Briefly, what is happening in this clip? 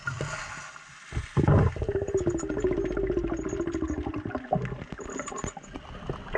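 Underwater sound of a scuba diver breathing: several long bursts of exhaled bubbles rumbling and gurgling, separated by quieter stretches, with a few short knocks.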